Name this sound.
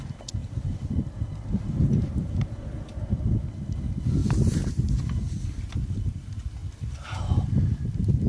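wind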